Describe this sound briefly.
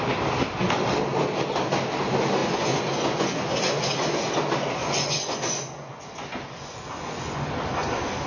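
An Izu-Hakone Railway Sunzu Line electric train passing close by, wheels clattering over the rail joints.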